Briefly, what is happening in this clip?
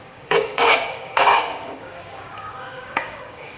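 Frying pan and plate clinking and knocking as fried chicken rolls are shifted by hand from pan to plate.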